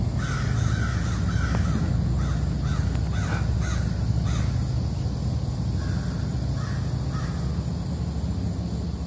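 Crows cawing repeatedly: alarm calls raised at a black bear up in a tree. There is a quick run of caws in the first half, then a few more about five and a half to seven and a half seconds in.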